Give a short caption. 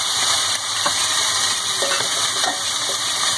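Marinated chicken sizzling steadily as it fries in hot oil and ghee in a metal pot, while a metal ladle stirs it, scraping and clicking against the pot now and then.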